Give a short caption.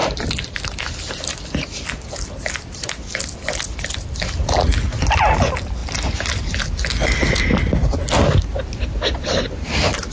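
Mother dog licking and nibbling her newborn puppy clean, a faint run of irregular wet licking and mouthing clicks.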